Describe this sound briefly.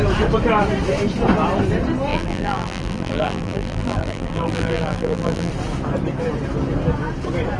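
Wind buffeting the microphone over indistinct voices aboard a sailing catamaran.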